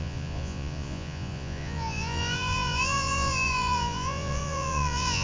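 Steady low airliner cabin noise, with an infant crying in one long, slightly wavering wail from about one and a half seconds in that stops just before the end.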